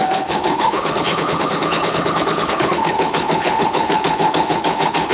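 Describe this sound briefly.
CNY computerized embroidery machine stitching at speed.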